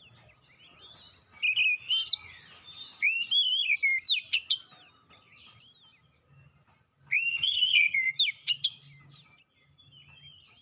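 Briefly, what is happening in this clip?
Oriental magpie-robin (kacer) singing loud bursts of whistled notes that sweep up and down.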